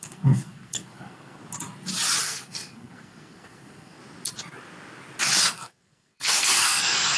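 A handful of sharp computer-mouse clicks and a few short bursts of hiss, with the sound cutting out completely for about half a second a little after the middle.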